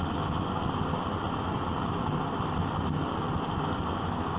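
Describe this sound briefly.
Vintage brass gasoline blowtorch burning, a steady loud rushing.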